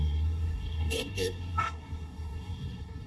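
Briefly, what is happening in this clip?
Auto-rickshaw engine running, heard from inside the open cabin while riding in traffic, with vehicle horns tooting.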